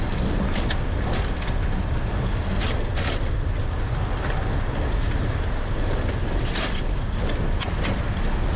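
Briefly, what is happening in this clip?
Steady low rumble of a moving bicycle, heard from a camera mounted on the bike: tyre and wind noise, with a few scattered clicks and rattles.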